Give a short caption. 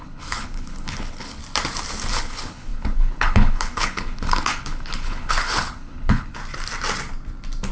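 Foil wrapper of a 2020-21 Upper Deck Metal Universe hockey card pack being torn open and crinkled by hand, in irregular rustles and rips, along with cards being handled and sorted.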